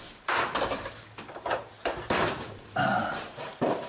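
Dishes and a utensil knocking and clinking on a kitchen counter: three sharp knocks, at about half a second in, a little past two seconds and near the end, with quieter clatter between them.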